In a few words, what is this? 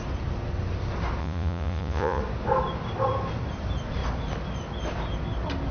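dog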